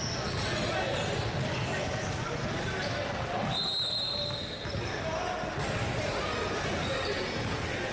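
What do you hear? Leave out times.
Basketball game in a large gym: a basketball bouncing on the hardwood floor under steady crowd and player chatter.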